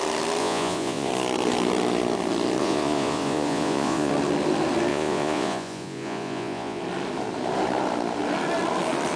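A pack of speedway motorcycles, 500 cc single-cylinder methanol-burning engines, running at full throttle away from the start and into the bend, the pitch rising and falling as the riders work the throttle. The sound drops briefly about five and a half seconds in, then picks up again.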